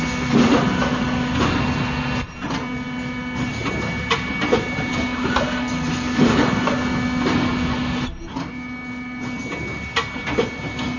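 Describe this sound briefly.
Automatic cup mask production line running: a steady machine hum.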